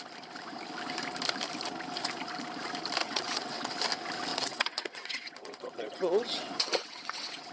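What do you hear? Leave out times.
A small fishing boat's motor running with a steady hum, with water sloshing and the knocks and rattles of a rope-and-net crab pot being handled on the gunwale.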